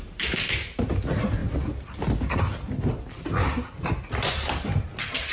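A dog making short, irregular vocal noises while play-fighting with a cat, mixed with scuffling.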